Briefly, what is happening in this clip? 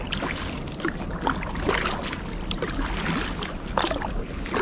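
Kayak paddling: paddle blades dipping into calm river water with short, irregular splashes and drips, over a low steady rumble.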